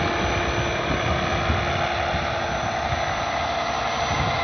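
Radio-controlled scale model UH-1 Huey helicopter flying low and steadily, the steady running noise of its rotors and motor.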